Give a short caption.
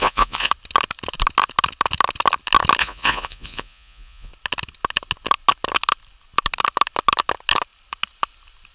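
Raindrops striking close to the microphone in a dense crackling clatter.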